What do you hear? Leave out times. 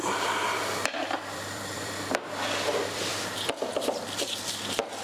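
Kitchen handling sounds: scattered, irregular knocks and rubs of food and utensils on a wooden chopping board, over a steady low hum.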